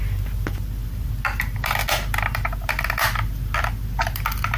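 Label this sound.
handling clicks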